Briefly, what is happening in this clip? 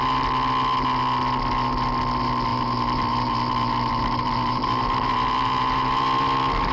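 Peugeot Jet Force Compressor scooter's supercharged engine running hard at a steady high pitch while riding.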